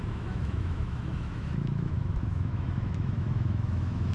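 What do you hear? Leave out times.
Steady low rumble of road traffic.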